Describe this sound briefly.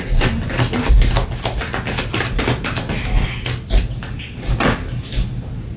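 A deck of cards being shuffled by hand: an irregular run of soft clicks and taps as the cards slide and slap against each other.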